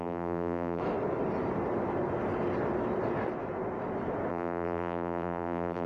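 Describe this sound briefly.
Loud, steady machinery noise in a ship's steel pumproom.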